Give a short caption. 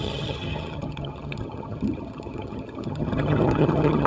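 Scuba regulator breathing recorded underwater.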